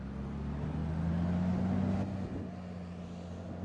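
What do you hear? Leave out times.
Road traffic passing close by.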